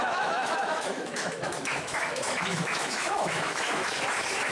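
A live comedy audience applauding after a punchline. The clapping thickens about a second in and keeps going.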